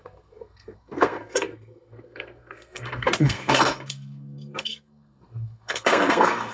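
Plastic toolbox and clear plastic screw organizer cases being handled: a run of clacks and knocks, with two longer rattles of loose screws about two and a half and five and a half seconds in.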